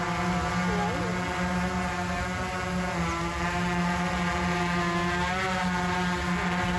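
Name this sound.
golf shot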